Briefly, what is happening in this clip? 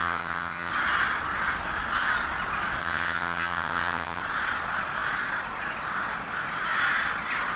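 A flock of crows cawing, many calls overlapping into a continuous din.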